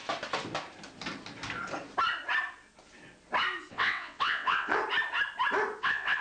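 German shepherd barking repeatedly in quick short barks. There is a brief pause about two and a half seconds in, then an even run of about three barks a second.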